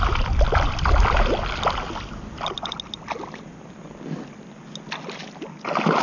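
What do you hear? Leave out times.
Water splashing as a hooked cutthroat trout thrashes at the surface, in two spells.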